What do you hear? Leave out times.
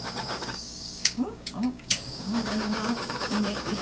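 Handheld torch flame hissing steadily as it is passed over wet acrylic pour paint to pop surface bubbles. It runs in two stretches.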